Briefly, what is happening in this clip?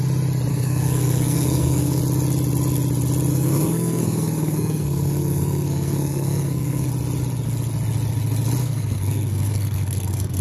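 Ride truck's engine running under way, its note climbing and dropping several times as the driver accelerates and eases off, heard from the passenger seat of the open cage.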